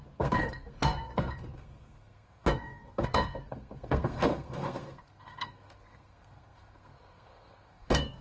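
Small hammer tapping a flat-blade screwdriver to drive out the inner oil seal of a rear wheel hub and brake rotor. Each hit is a sharp metallic clink, and the rotor rings briefly after it. About a dozen hits come in uneven groups, with a pause of about two seconds before a quick run of hits near the end.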